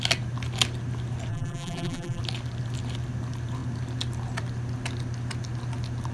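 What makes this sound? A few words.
dog chewing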